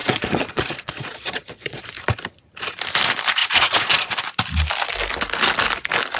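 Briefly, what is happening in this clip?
Paper wrapping and cellophane crinkling and rustling as hands handle and pack a gift.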